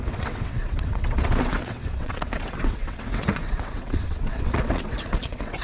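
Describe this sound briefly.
Mountain bike descending a dirt trail, ridden with the camera on the bike or rider: wind buffets the microphone as a steady low rumble while the tyres roll over dirt.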